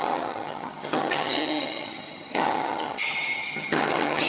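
Tennis rally: a ball struck back and forth by racquets, four sharp hits about a second and a half apart, each ringing on briefly under the covered court's roof.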